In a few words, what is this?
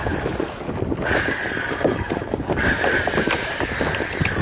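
fishing reel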